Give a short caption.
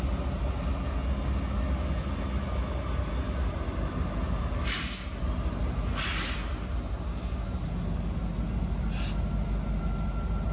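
Norfolk Southern diesel train passing close by.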